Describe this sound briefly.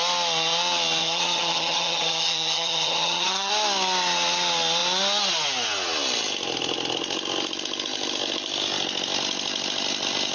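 Stihl MS 291 two-stroke chainsaw cutting through a log at full throttle, its engine pitch sagging and recovering under load.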